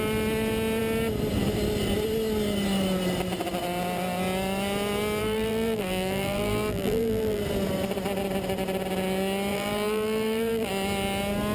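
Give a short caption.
TM KZ10 125cc two-stroke gearbox kart engine at racing speed, heard from onboard, its revs climbing and dropping sharply again and again as the driver shifts up through the gears, with slower falls into the corners.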